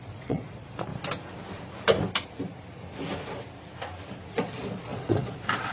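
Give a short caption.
Scattered clicks and knocks of the Bajaj RE auto-rickshaw's plastic handlebar top cover being handled and lifted off, its screws already out.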